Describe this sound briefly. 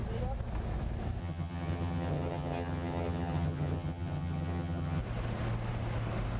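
Single-engine propeller plane droning steadily from inside the cabin, with wind rushing through the open jump door.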